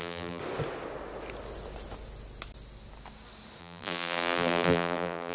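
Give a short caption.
12-gauge semi-automatic shotgun firing double-aught buckshot.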